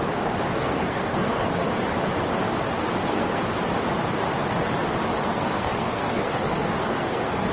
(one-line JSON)
{"title": "Yumean Gate, 埔里鎮成功里 - River Sound", "date": "2016-05-18 13:44:00", "description": "River Sound\nZoom H2n MS+XY", "latitude": "23.96", "longitude": "120.89", "altitude": "435", "timezone": "Asia/Taipei"}